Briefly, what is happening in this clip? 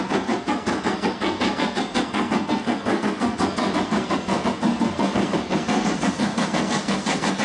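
Two steam locomotives, BR Standard Class 5 4-6-0 No. 73082 'Camelot' and GWR Modified Hall 4-6-0 No. 6989 'Wightwick Hall', starting away together under power, their rapid exhaust beats overlapping.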